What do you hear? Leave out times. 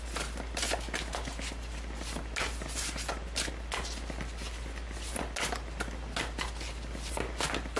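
A tarot deck being shuffled by hand.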